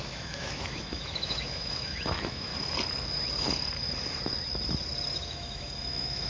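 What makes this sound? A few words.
insect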